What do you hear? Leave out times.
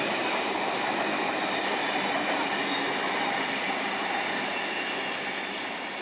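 Sydney Trains double-deck electric train passing close by at speed.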